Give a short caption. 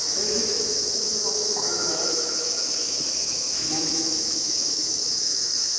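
Steady high-pitched buzzing drone. A few faint, held low tones come and go beneath it.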